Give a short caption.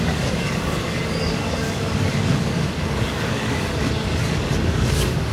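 Double-stack intermodal freight cars rolling past, a steady low rumble with faint wheel clicks and brief thin squeals, the recording played backwards.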